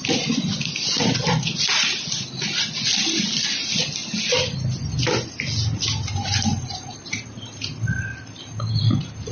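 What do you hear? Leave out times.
Paper rustling and tearing as small torn pieces of paper are handled and pressed down by fingers onto a glued sheet.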